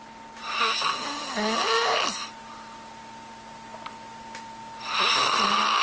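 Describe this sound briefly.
A man snoring loudly through an open mouth.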